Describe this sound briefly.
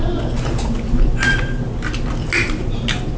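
Snow crab legs being handled and snapped by hand close to the microphone.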